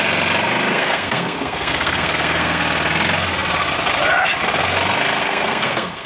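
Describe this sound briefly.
Arctic Cat Prowler 700 XTX utility vehicle's single-cylinder engine idling steadily while a heavy axle is lowered from a chain hoist.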